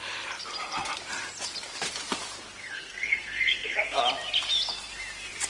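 Small birds chirping in short rising and falling calls, beginning about two seconds in.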